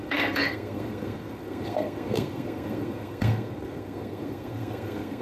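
Clinks and knocks from handling a plastic blender jar as its lid is fitted, the loudest a single sharp knock about three seconds in.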